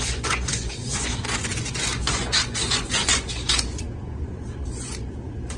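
Scissors snipping through a sheet of paper, a quick run of cuts that stops about three and a half seconds in.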